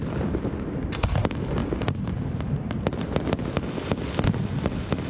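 Fireworks going off: a continuous rumble of low booms with many sharp cracks over it, coming thick and fast in the middle.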